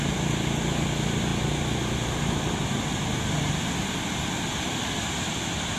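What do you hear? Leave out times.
Ocean surf breaking on a sandy beach: a steady wash of waves.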